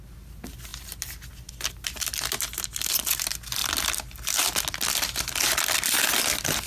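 Foil wrapper of a trading-card fat pack being torn open and crinkled by hand: a run of crackling rips and crinkles starting about a second in, with a brief lull midway.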